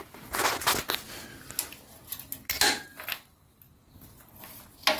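A few short metallic clinks and rattles from parts of a 50cc mini chopper being handled, with a quieter spell a little past halfway.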